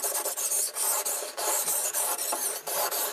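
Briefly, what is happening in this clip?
Sharpening stone on a fixed-angle knife sharpener's guide rod rasping back and forth along a steel knife edge in rapid strokes.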